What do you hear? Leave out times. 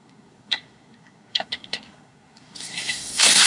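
A bucketful of rice tipped over a person's head, pattering down onto him and the ground.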